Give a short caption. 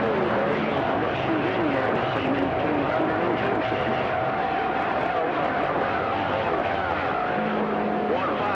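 CB radio receiving skip on channel 28: many distant stations' voices overlap into a garbled jumble under static.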